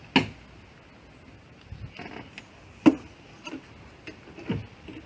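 Scattered clicks and knocks of hand tools and hard plastic and metal engine parts being handled in an engine bay, with three sharper knocks about half a second, three seconds and nearly five seconds in, between smaller ticks.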